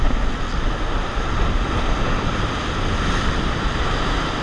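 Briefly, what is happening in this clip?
Ocean surf breaking and washing around shoreline rocks, a steady rush of water.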